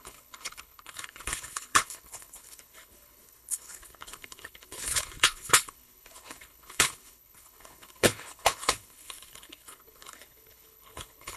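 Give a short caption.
Plastic DVD cases being handled.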